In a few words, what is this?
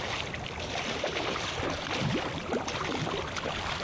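fish splashing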